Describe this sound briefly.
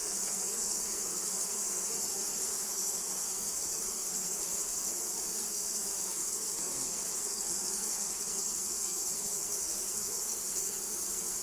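Honeybees from an opened hive buzzing steadily, a low even hum, with a steady high-pitched insect trill over it.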